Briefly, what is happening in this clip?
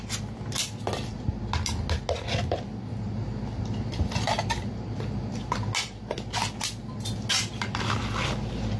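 Thin plastic food containers being handled, a lid pulled off, with irregular sharp crackles and clicks of the plastic.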